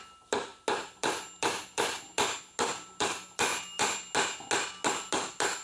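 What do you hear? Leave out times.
Mallet blows tapping a tight-fitting tool into the clutch hub of an Aermacchi 350 motorcycle engine.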